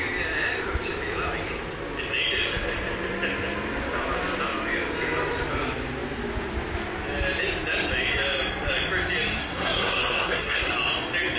Jacksons Ln, Scarborough, UK - gold cup 2022 ... 600s practice ...
the steve henshaw gold cup 2022 ... 600s practice group one then group two ... dpa 4060s clipped to bag to zoom h5 ...